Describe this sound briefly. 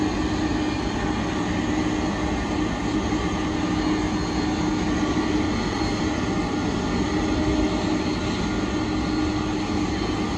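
Boeing 747-400 LCF Dreamlifter's turbofan engines running at idle: a steady rumble and whine with several held tones, a low hum the strongest.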